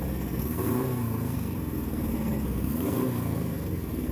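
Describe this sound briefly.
Laverda Jota 1000 3C's inline-three engine, with its 180-degree crankpins, revved again and again while standing still, its pitch rising and falling with each blip of the throttle.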